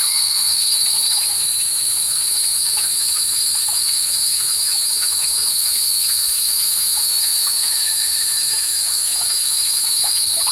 種瓜坑溪, 成功里 Puli Township - early morning
Insects sounds, Cicadas cry, Sound of water, Chicken sounds
Zoom H2n Spatial audio
Nantou County, Taiwan, 13 July 2016